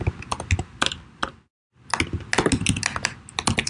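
Typing on a computer keyboard: a run of quick key clicks, a pause of about half a second near the middle, then another run of keystrokes.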